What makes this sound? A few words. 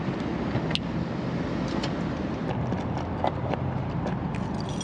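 rummaging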